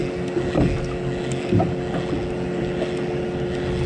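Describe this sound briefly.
Boat motor humming steadily.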